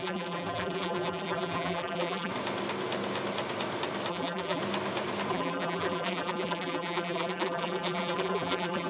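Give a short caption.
Homemade plywood belt sander running with a steady motor hum.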